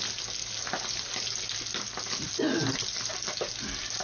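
Sea bass fillets frying skin-side down in butter in a frying pan over a gentle heat: a steady sizzle with fine crackling, and one louder brief sound about two and a half seconds in.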